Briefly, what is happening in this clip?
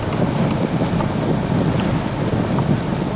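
Wind buffeting the microphone in a sailing yacht's cockpit while the boat is underway, a steady rushing noise that rises and falls a little, with a few light clicks and knocks.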